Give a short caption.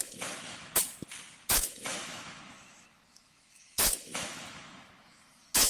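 Suppressed rifle shots.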